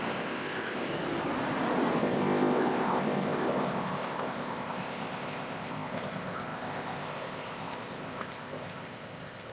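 A road vehicle passing close by, its sound swelling to a peak about two and a half seconds in and then slowly fading away.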